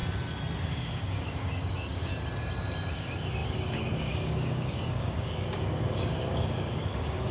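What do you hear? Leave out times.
Birds calling in scattered bursts of chirps and warbles over a steady low rumble.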